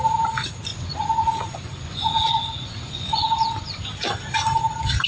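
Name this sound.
bird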